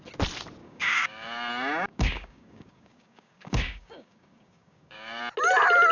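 Heavy thuds of a punching bag being struck and knocked over, about three times. Between them comes a long moo that falls in pitch. Near the end a child gives a loud scream.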